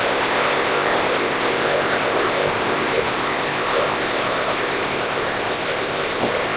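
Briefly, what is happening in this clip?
G-scale model train of tank cars rolling past, its wheels on the track making a steady rushing noise.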